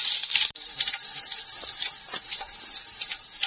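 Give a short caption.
Hot oil sizzling and crackling in a large aluminium pot as spices and curry leaves are fried.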